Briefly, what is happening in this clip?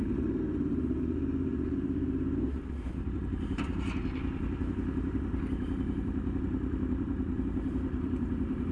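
Superbike engine running under way.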